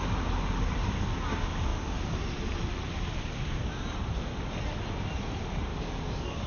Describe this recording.
short walk with ambeo headset on Dzintars Concert Hall street